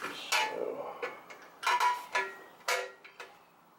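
Hella Sharptone horns and their mounting bracket clicking and knocking as they are handled and fitted together. There are a few sharp taps: one about half a second in, two in quick succession around two seconds, and one near three seconds, some ringing briefly.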